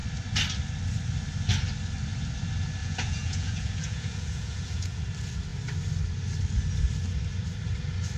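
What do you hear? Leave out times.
John Deere 9410R tractor's diesel engine running steadily at low revs.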